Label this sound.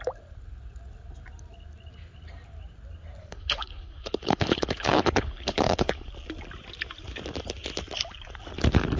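fish splashing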